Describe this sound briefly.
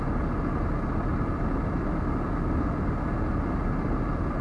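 Heavy truck's diesel engine idling steadily, heard from inside the cab.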